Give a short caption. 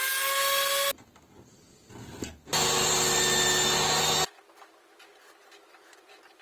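A string of woodworking power tools working pine boards in quick cuts.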